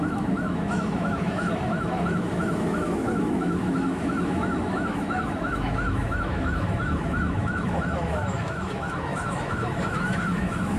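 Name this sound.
siren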